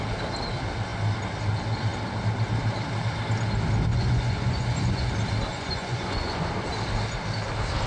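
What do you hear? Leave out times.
Heavy diesel earthmoving machinery running steadily, a deep low engine drone that swells and eases a little, with scattered light clinks.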